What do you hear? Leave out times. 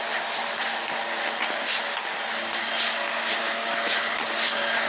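Footsteps of a person walking on a paved path, with many irregular light clicks over a steady outdoor hiss.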